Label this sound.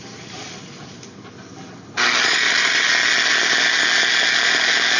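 sanding disc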